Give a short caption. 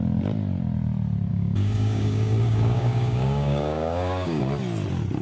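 Pit bike's small single-cylinder engine running and being revved up and down several times, its pitch rising and falling with the throttle.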